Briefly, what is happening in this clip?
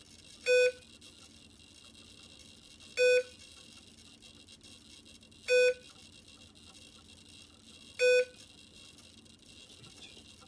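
Programming beeps from a Kontronik Kolibri 140 LV speed controller, counting through the setting steps for the BEC voltage.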